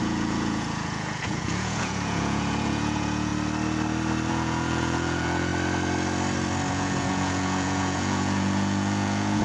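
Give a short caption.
A vehicle's engine running on the road.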